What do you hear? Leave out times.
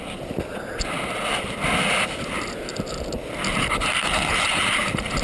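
Handling noise on a small action camera as it is carried.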